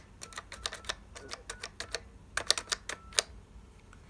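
Push-buttons of a Western Electric 2500DM Touch-Tone keypad being pressed one after another, giving a quick, irregular series of crisp plastic clicks, a few followed by a faint short tone. The loudest presses come near the end.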